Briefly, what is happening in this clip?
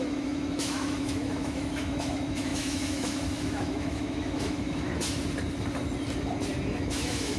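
Pneumatic cup filling and sealing machine running.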